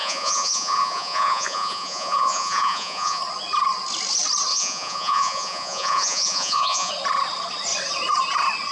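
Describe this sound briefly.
Wild birds chirping again and again, many calls given as quick runs of high notes, over a steady high-pitched drone that never lets up.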